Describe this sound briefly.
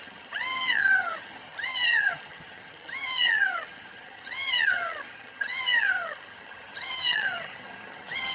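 Cat meowing over and over.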